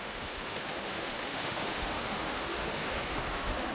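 Rushing creek water: a steady, even rush of white water.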